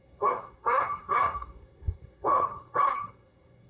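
A dog barking in play: five short barks, three in quick succession and then two more.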